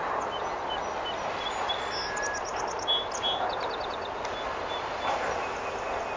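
Small birds chirping, with two quick high trills about two and three seconds in, over a steady outdoor hiss at the shore.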